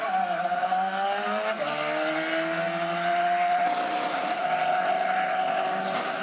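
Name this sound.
race car engine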